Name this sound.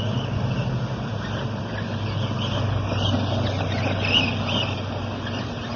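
RC car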